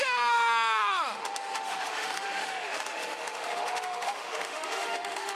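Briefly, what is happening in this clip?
Baseball crowd cheering a home run, with many voices shouting at once.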